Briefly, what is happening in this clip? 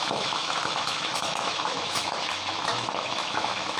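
Chicken feet deep-frying in very hot oil in a wok.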